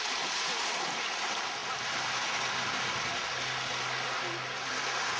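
Small lake waves washing onto a sandy beach, with wind on the microphone. A faint low steady hum comes in about one and a half seconds in.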